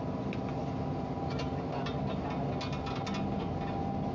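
Steady low mechanical hum, with a run of light metallic clicks and taps from hand work on a truck's clutch pressure plate starting about one and a half seconds in and lasting about two seconds.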